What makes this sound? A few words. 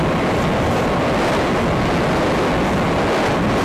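wind noise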